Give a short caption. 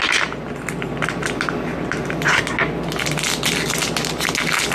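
Thin plastic toy packaging and small plastic toy boxes being handled and opened.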